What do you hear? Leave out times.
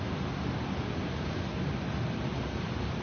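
Steady, even rushing noise with no distinct events: the running background of a commercial kitchen.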